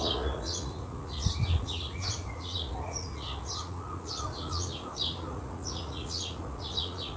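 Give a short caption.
Garden birds chirping, faint: many short high chirps in quick succession throughout.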